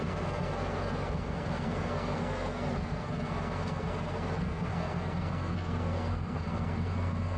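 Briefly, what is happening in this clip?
1939 Ford half-ton pickup's flathead V8 idling steadily, a low even rumble.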